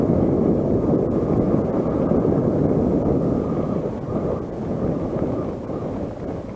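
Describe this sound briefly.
Wind rushing over the microphone of a mountain bike's camera while riding downhill on a dirt and gravel track, mixed with the rumble of the tyres over the loose surface.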